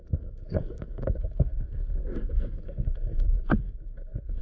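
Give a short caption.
Sea water sloshing and splashing, with many scattered knocks and a steady low rumble underneath.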